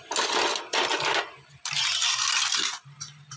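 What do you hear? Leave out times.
Scrap circuit boards clattering as they are tipped out of a plastic scale tray, in a few rattling spills.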